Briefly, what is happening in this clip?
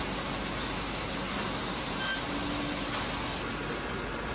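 Steady machine noise in an investment-casting shell-building shop, where wax-pattern clusters of bucket teeth are dipped in slurry and sand-coated.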